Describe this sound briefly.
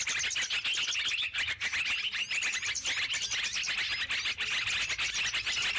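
Loud, unbroken chattering chorus of many yellow-vented bulbuls (trucuk), rapid bubbly chirps overlapping without pause. It is a recorded lure call of the kind used to draw the birds into traps.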